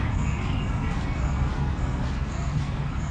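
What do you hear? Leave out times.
City street ambience: a steady low rumble of traffic.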